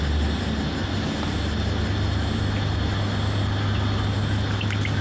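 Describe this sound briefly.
Night-time outdoor ambience.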